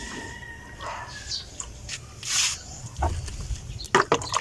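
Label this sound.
water splashing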